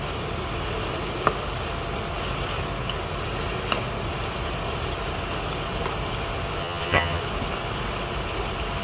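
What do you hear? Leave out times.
Pork balls and sliced green chillies sizzling in a non-stick wok while a wooden spatula stirs them.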